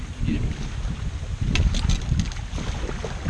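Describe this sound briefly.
Low rumbling noise on an open boat, typical of wind buffeting the microphone and water slapping the hull, with scattered knocks.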